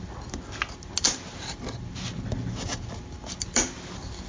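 A thin blade prying and scraping at a strip of wood glued to a mandolin fingerboard: a few short, sharp clicks and cracks of wood, one about a second in and the loudest nearly four seconds in.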